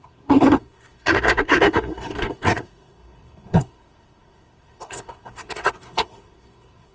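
An enamel jug being handled and set into place on a plastic coffee-maker drip tray: clusters of scrapes, knocks and clinks, a single knock just before the halfway point, a few more clicks and a last click near the end.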